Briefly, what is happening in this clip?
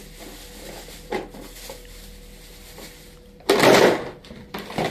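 Thin plastic grocery bags rustling and crinkling in irregular bursts as they are handled.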